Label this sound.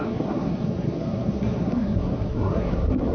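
wind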